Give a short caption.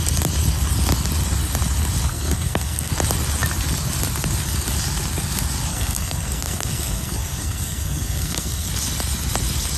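A knife sawing through a crusty loaf of bread in a series of scraping strokes.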